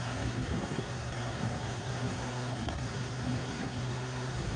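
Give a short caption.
Yamaha FZ150i's single-cylinder engine pulling hard at high revs, about 7,500 to 9,500 rpm, its pitch rising slowly and steadily as the motorcycle accelerates from about 100 to 128 km/h. A steady rush of wind noise runs underneath.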